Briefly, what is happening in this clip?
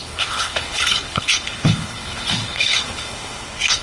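Light, irregular metallic clicks and clinks from handling a Parkside electric nailer-stapler and its brad nails.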